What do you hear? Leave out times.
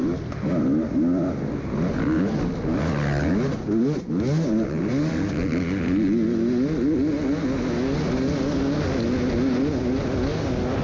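Engine of an off-road race machine, heard from its own on-board camera, revving up and down continually as it is ridden hard through the course.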